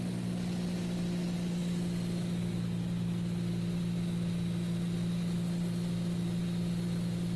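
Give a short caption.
Light aircraft's engine and propeller droning steadily, heard from inside the cabin on approach to a gravel bar landing.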